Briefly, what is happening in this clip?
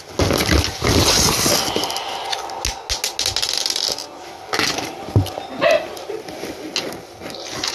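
Cardboard box being handled.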